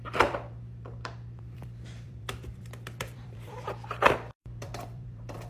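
Plastic fidget toys being handled: irregular clicks and taps, the loudest about half a second in and near the end, over a steady low hum.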